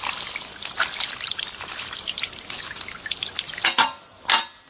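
Water pouring and splashing out of a primed deep-well hand pump's tee spout onto the well casing as the sucker rod is pulled up, tapering off about four seconds in. Two sharp clicks come near the end, and crickets chirr steadily throughout.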